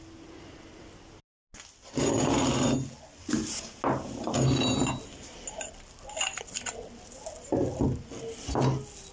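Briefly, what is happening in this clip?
Steel rods, pipe and bar being handled and fitted together on a workbench: scattered metal clinks and knocks with some scraping and rubbing, in irregular bursts with short pauses between.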